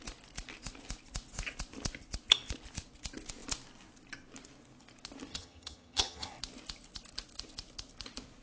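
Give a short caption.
Close-miked ASMR hand and object sounds right at the microphone.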